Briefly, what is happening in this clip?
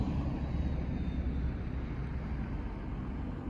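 A car driving past on a snow-packed road.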